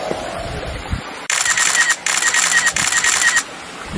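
A rapid, high-pitched clicking rattle that starts suddenly about one and a half seconds in, breaks off briefly, and stops suddenly shortly before the end.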